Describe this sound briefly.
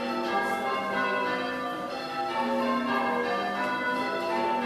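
Change ringing on a ring of six church bells: a steady, unbroken stream of bell strikes, each ringing on as the next one sounds.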